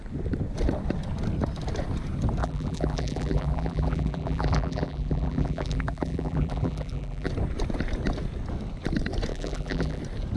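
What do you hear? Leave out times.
Mountain bike riding a bumpy dirt trail, with a steady rush of wind on the microphone and frequent rattles and knocks from the bike jolting over the ground.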